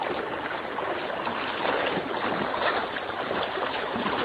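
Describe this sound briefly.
Small waterfall pouring into a blackwater river: a faint, steady trickling and splashing of falling water.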